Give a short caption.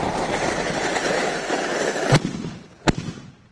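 Consumer aerial fireworks going off.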